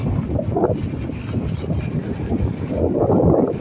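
Wind buffeting the microphone of a camera carried on a moving bicycle: a steady low rumbling noise that swells briefly about three seconds in.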